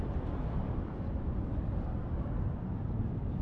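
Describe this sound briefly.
Steady low rumble of background noise with faint, indistinct voices.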